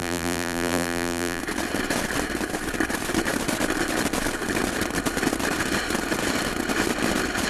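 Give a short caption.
Weco 'Happy Hilde' ground fountain (a small youth-grade firework) burning with a continuous hiss.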